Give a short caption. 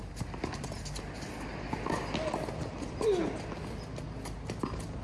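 Tennis racquets striking the ball and the ball bouncing on a hard court during a doubles rally.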